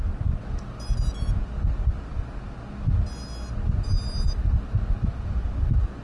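Micro FPV drone's Geprc 1102 brushless motors beeping the ESC power-up tones as its 2S LiPo is connected: a quick run of short high-pitched tones about a second in, then two longer beeps around three and four seconds in, the sign that the flight controller and ESCs have powered up. Dull handling bumps run underneath.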